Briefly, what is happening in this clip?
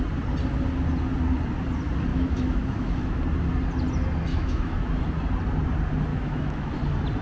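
Street ambience: a steady low rumble of road traffic.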